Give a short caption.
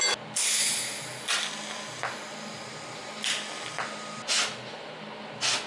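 Workshop sounds in quick succession.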